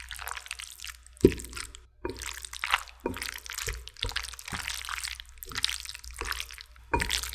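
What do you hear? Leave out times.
Chopsticks mixing thick udon noodles through a sticky peanut-butter chili sauce in a bowl: irregular wet, slapping mixing sounds.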